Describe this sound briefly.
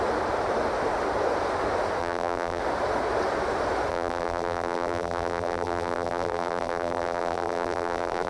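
A steady rushing noise.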